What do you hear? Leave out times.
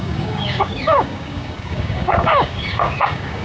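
Male chukar partridge calling.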